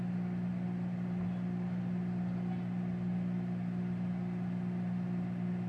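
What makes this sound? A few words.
microwave oven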